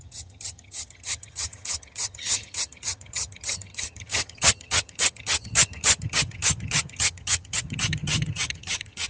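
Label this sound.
spray bottle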